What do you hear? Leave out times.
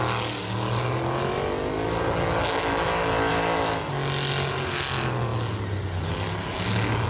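Pickup truck engine revving high through a burnout.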